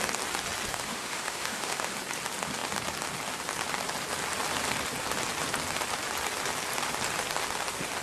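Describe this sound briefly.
Rain falling steadily in a thunderstorm: an even hiss dotted with the ticks of individual drops.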